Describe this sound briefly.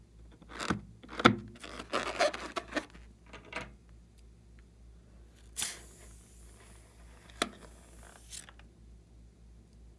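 A slime-filled rubber balloon handled and squeezed by hand: rubbery rubbing and scraping noises.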